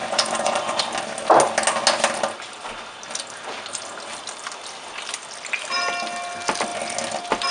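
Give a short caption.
Kitchen tap running in a steady stream into a stainless-steel sink while hands rinse and rub under it.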